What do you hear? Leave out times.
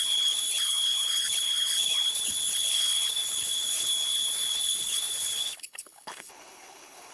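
Gas torch burning with a steady high whistle over a crackling hiss, heating a branding iron.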